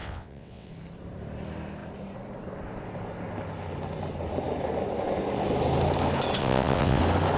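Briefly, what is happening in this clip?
Mercedes-Benz G-Class twin-turbo V8 engine revving and running hard under off-road driving, its pitch stepping up and down, with tyres on loose gravel and dirt.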